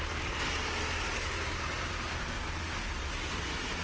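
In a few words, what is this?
fire engine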